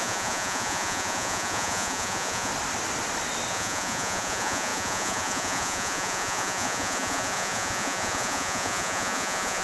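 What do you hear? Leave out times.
Small rocky stream rushing and splashing over stones.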